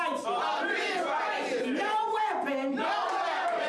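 A congregation reciting scripture aloud in unison, many raised voices speaking together with overlapping words and no clear pauses.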